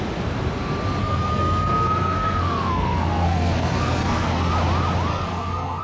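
Emergency vehicle siren over steady city traffic noise: a long wail rises slowly, then falls, then switches to a fast yelp of about four sweeps a second. It cuts off suddenly near the end.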